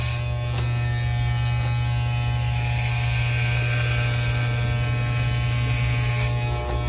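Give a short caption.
Electric hair clippers running with a steady buzz as they shave hair down close to the scalp, with a hiss on top that comes and goes as the blades move over the head.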